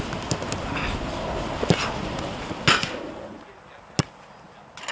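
A football being kicked hard, a sharp thud about two seconds in, then a second strike about a second later and a fainter third near four seconds. Under the first two strikes runs a steady rushing noise that stops shortly after the second.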